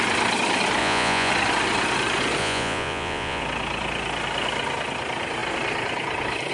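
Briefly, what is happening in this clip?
Freshly rebuilt Mack E7 inline-six diesel engine idling steadily in the truck.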